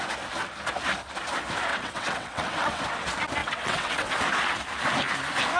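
Several people wrestling on a dirt ground: a steady scuffle of shuffling, scraping feet and clothing, broken by many short knocks and scrapes as bodies push and grab.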